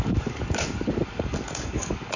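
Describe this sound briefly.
A small cardboard blind box is handled and its plastic wrap opened: scattered clicks, taps and rustles.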